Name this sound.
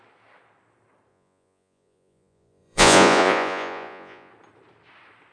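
rifle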